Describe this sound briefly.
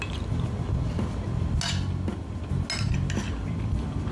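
Metal cutlery clinking and scraping against a ceramic plate of food, with a few sharp clinks.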